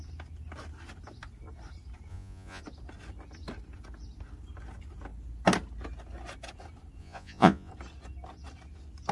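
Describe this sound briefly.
Plastic retaining clips of a Saturn Sky's door sill plate snapping loose as the plate is pried up.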